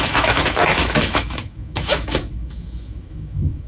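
A tarot deck shuffled by hand: a rapid run of card clicks for about the first second and a half, a few more a little later, then it stops.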